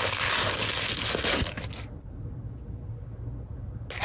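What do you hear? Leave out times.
Crinkly pink plastic wrapping being torn open and crumpled by hand to free small toy accessories, in three long spells of crinkling. A few small clicks fall in the quieter gaps between them.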